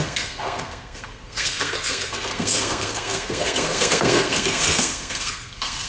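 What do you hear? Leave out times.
Packaging being handled while unboxing: a paper sheet crinkling and a white styrofoam insert being pulled from a cardboard box. The sound is irregular rustling and scraping with a few light knocks.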